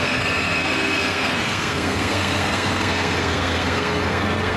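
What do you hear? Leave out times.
Caterpillar excavator demolishing a building: its diesel engine runs steadily while the grapple tears and crushes debris, with scattered crashes and high metal squeals and scrapes.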